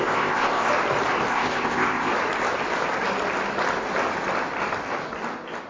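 Applause from a crowd, many hands clapping in a dense patter that holds steady and then fades away near the end.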